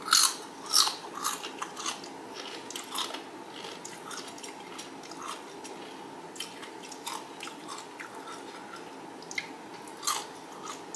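Crunchy XXtra Flamin Hot Doritos tortilla chips bitten and chewed close to the microphone: two sharp, loud crunches about half a second in, then softer chewing crunches, with a few more crunches later on.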